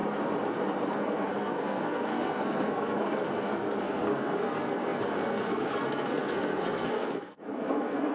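Motorized grape crusher-destemmer running steadily, a dense mechanical clatter as it crushes red wine grapes and strips their stems. The sound breaks off for a moment about three-quarters of the way through, then carries on.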